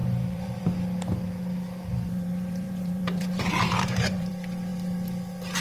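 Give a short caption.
Steel ladle stirring and scraping in a pot of simmering potato and tomato curry.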